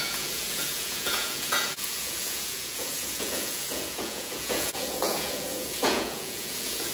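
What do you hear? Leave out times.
Bell peppers and onion sizzling in hot oil in a wok, stir-fried with a metal ladle that scrapes and clinks against the pan again and again.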